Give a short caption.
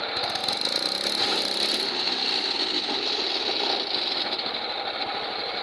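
Small air-cooled petrol engine on a concrete block-making machine running steadily, with a few clanks from the machine.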